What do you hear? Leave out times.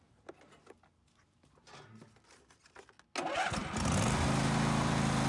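Riding lawn mower engine, hooked to jumper cables, starting.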